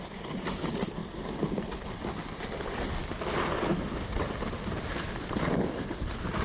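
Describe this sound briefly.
Wind rushing over the microphone, mixed with the skibob's skis hissing and scraping over packed, tracked snow on a downhill run.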